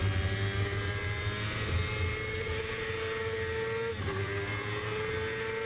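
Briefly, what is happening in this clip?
Kawasaki ZX-6RR's inline-four engine running at high revs on track.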